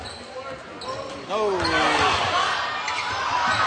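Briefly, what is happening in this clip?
Basketball being dribbled on a hardwood gym floor amid spectators' voices.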